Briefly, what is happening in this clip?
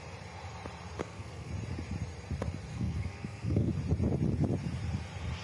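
Boeing 737-800's CFM56-7B jet engines during the take-off run.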